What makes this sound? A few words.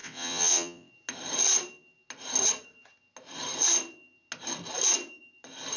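file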